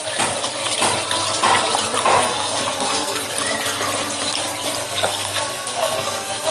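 Mukbang eating sounds: chewing, with a few short clicks of mussel shells and rice handled by hand, over a steady running-water hiss in the background.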